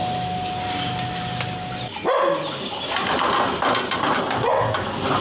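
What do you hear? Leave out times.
A dog barks in short bursts while an electric doorbell rings with a steady tone as its button is pressed.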